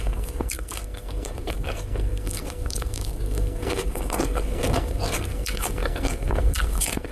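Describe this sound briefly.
Close-miked chewing and mouth sounds of a person eating handfuls of mansaf rice with yogurt sauce, with frequent irregular wet clicks and smacks. A faint steady hum runs underneath.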